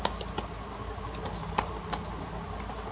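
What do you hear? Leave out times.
Light scattered clicks and taps of tarot cards being handled, over a steady low hum.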